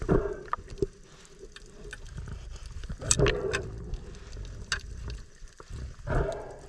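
Muffled underwater sound picked up by a camera in its waterproof housing: water swirling and bubbling, swelling in three surges a few seconds apart, with scattered sharp clicks.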